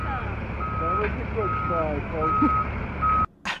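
Reversing alarm of a front loader, a steady single-pitch beep repeating evenly a little more than once a second (five beeps), over a low engine rumble with voices in the background. It cuts off suddenly about three and a half seconds in.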